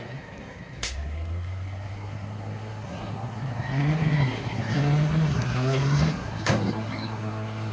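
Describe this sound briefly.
Diesel engine of a Komatsu D31P crawler bulldozer working under load.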